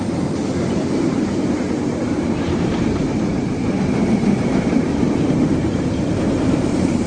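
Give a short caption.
Intamin VelociCoaster train running along its steel track.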